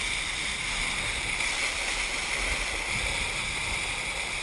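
Steady rush of wind on a kiteboarder's action-camera microphone, mixed with water hissing past the moving kiteboard, with a constant low rumble and no distinct events.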